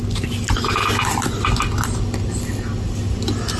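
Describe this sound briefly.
Small plastic clicks, scrapes and rustles of a Mythic Legions action figure being handled, as a sword is worked into its tight-gripping hand. A low steady hum runs underneath.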